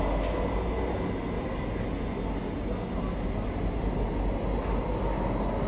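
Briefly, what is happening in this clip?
Metro train at a station platform, a steady rumbling run on the rails.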